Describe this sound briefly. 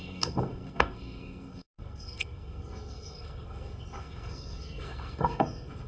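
Table saw fence and blade-height adjustment: a few sharp metallic clicks and knocks over a low steady hum, with faint bird chirps in the background. The saw blade is not running.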